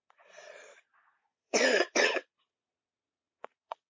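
A girl coughing twice in quick succession, followed by two short clicks near the end.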